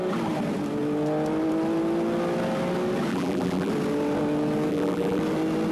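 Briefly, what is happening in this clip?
Noble M12 GTO-3's 3-litre twin-turbo V6 accelerating hard through the gears, heard from inside the cabin: the pitch climbs and drops back at each upshift, several times.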